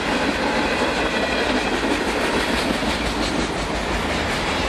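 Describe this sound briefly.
Empty freight cars of a trash-container train rolling past at speed, with a steady noise of steel wheels running on the rails.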